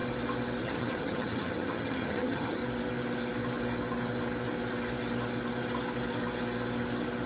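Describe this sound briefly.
Aquarium filter running: a steady trickle of moving water with a constant low hum.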